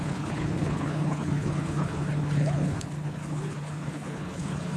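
Steady low hum of a boat engine out on the water, with wind and waves.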